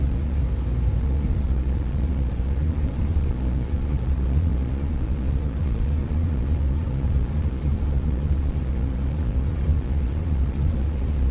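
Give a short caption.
Steady low rumble of a car's engine and tyres heard from inside the cabin, with the hiss of tyres on a rain-wet road.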